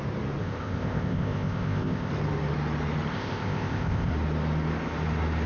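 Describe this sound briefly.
Street traffic.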